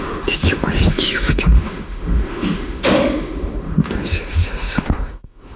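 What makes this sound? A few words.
whispering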